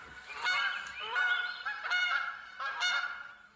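Geese honking: a flock's overlapping calls, several a second, fading out near the end.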